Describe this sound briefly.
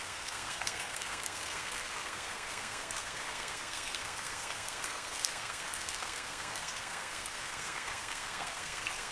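Steady rain: a dense, even hiss with many scattered sharp drop impacts.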